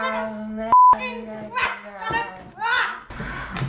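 A woman shrieking and wailing in high-pitched frustration, with no words. About a second in, a short censor bleep replaces everything else. Near the end the voice stops and only quieter room noise is left.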